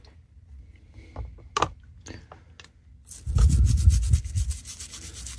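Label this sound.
toothbrush scrubbing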